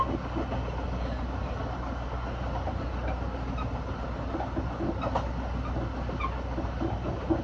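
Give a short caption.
A train running along the rails, heard from on board: a steady low rumble with the wheels clacking over rail joints.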